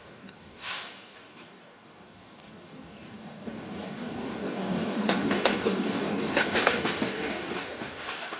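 A 1940s PCC streetcar passing close by. The rumble of its wheels and running gear swells to a peak about six seconds in, with a dense run of clicks from the wheels on the rails, then fades as it moves away. There is a single sharp click about a second in.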